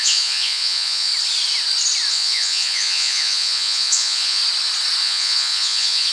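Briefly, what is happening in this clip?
Summer insect chorus.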